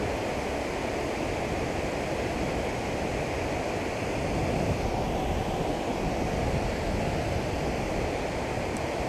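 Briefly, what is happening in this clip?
Steady rush of river water pouring over the Fairmount Dam's low spillway crest and churning below it.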